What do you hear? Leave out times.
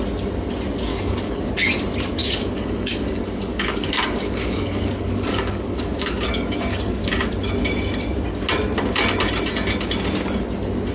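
Scattered light clicks and taps from a ringneck parakeet moving in its wire cage.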